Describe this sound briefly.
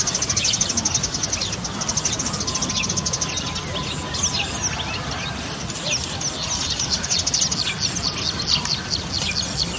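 Background chirping of small animals, rapid high trills repeating on and off throughout.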